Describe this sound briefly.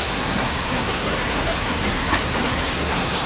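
Steady rain falling on a wet street and trees, with scattered drops ticking.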